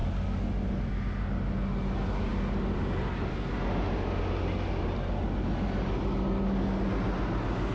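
A loud, steady engine drone with a low hum under a rushing noise, from machinery running on an aircraft-carrying warship's flight deck.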